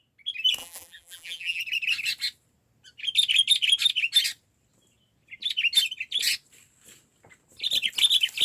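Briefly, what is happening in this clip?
Sooty-headed bulbuls chattering in short bursts.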